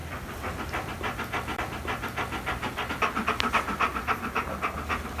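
A dog panting fast and evenly, several breaths a second, faint at first and stronger from about halfway through.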